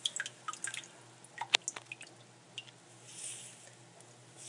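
Scattered drips and small wet clicks as water runs out of a handful of wet live aquarium sand being squeezed and turned over in the hand, with a soft brief trickle about three seconds in and again near the end.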